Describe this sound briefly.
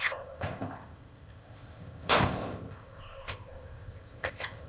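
Irregular metal clanks, knocks and rattles as an old, rusty circular saw is handled and turned over, its loose guard and base plate knocking against the housing and the hard surface beneath.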